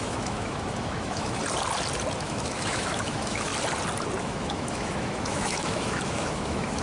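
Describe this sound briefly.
Pool water splashing and swishing as a swimmer does breaststroke frog kicks and glides.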